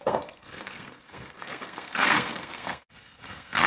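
Plastic mailer and foam packing sheet being pulled and crumpled by hand: three bursts of crinkling and rustling, the loudest about two seconds in and another near the end.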